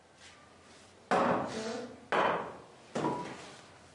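Three sharp strikes on an iron warping stake, about a second apart, each ringing briefly as it dies away: the stake is being knocked loose so that the wound warp can be taken off.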